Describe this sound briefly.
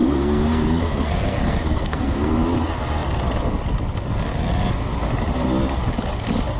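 Off-road dirt bike engine being ridden hard on a dirt trail, its note rising and falling over and over as the throttle is opened and closed.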